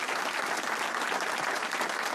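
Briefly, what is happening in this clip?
Audience applauding: the steady, dense clapping of many hands in a room.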